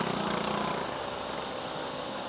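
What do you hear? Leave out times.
Steady mechanical hum of engines.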